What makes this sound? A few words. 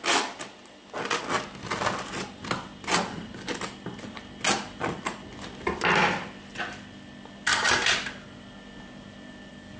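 butter knife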